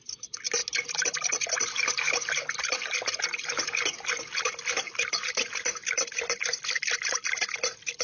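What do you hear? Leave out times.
A spoon stirring water briskly in a plastic container, with rapid clinking and scraping against the sides.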